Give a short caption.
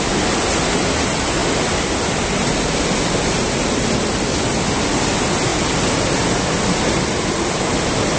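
Waterfall: falling water rushing in a steady, unchanging wash of noise.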